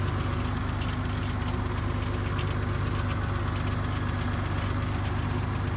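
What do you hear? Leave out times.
Renault farm tractor's diesel engine idling steadily.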